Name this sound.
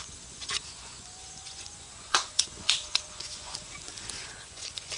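water pouring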